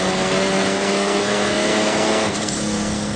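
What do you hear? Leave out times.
Big-turbo Mercedes OM606 straight-six diesel in a BMW E28 pulling hard under full throttle, its note climbing steadily to the top of the revs.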